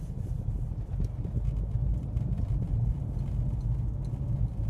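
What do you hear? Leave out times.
Low, steady rumble inside the cabin of a Mercedes CLA 200 creeping along slowly: engine and tyre noise from the car.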